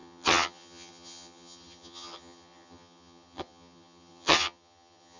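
Handling noise: two short loud scrapes about four seconds apart, with a single sharp click between them, over a faint steady high whine.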